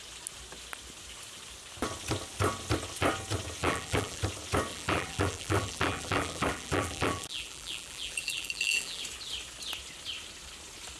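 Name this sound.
cleaver chopping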